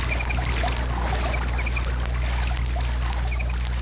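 Night chorus of chirping insects and frogs: short high chirps repeat a little more than once a second over a steady low hum, with a few faint clicks.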